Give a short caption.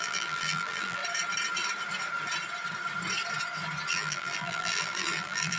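Coconut-processing machine running steadily, with a whine held on one pitch over a pulsing low rumble. Shredded coconut churns in its drum with a dense scatter of small rattles.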